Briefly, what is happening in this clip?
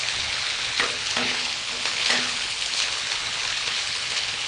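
Onions with ginger and garlic paste sizzling in hot mustard oil on a flat tawa griddle. A spatula clicks and knocks against the pan as they are stirred.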